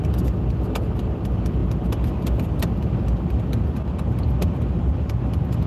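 Steady low road and engine rumble of a car being driven, heard from inside the cabin, with scattered light clicks and rattles.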